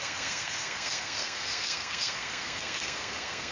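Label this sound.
rain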